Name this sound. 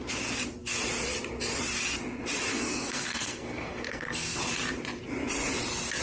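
spray can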